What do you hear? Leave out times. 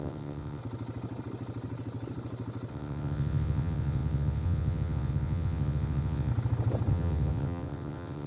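Engine idling steadily with a low hum.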